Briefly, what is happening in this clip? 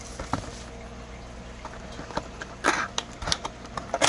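Plastic wrapping being torn and crinkled off a trading card box, with irregular crackles and cardboard handling.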